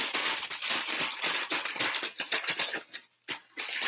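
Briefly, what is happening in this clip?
Shrimp being shaken in a plastic zip-top bag to coat them in seasoning.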